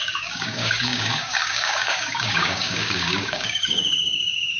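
Water from a garden hose flushing through a motorcycle's radiator and splashing steadily into a bucket below, a continuous rush and spatter of water.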